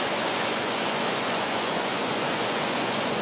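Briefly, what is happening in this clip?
Steady loud rush of surf and moving water with wind on the microphone.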